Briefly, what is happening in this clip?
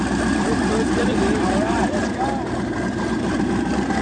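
A 900-horsepower custom airboat engine starts suddenly and runs loud and steady, driving its spinning caged propeller, while it warms up. Its pitch shifts a few times.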